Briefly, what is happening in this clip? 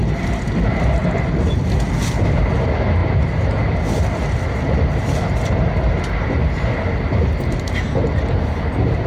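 Cabin running noise of an N700A Shinkansen train under way: a steady low rumble from the wheels and track with a faint, steady high whine and occasional light clicks.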